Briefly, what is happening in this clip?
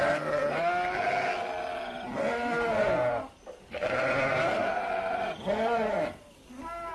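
Sheep bleating over and over.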